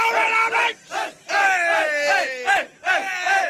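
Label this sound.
crowd chant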